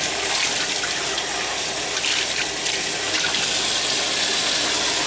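Kitchen sink faucet running steadily into a bowl held under the stream, water splashing over a skein of trout roe being rinsed.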